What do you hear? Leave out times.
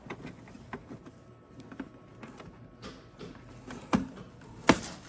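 Plastic clicks and light taps as hands handle the plastic body and base of an Arctic Air tower cooler during assembly. They come scattered.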